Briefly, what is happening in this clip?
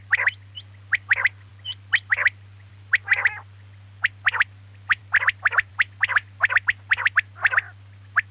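Quail calling, the recorded call used to lure quail in hunting.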